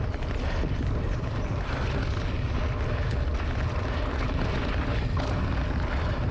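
Steady low rumble of wind buffeting an action camera's microphone while a mountain bike rolls along a grassy dirt track, with tyre and trail noise underneath.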